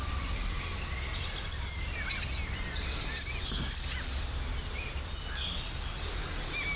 near a bee best, passengers waklking by in the distance, birds, a plane flies by
soundmap international: social ambiences/ listen to the people in & outdoor topographic field recordings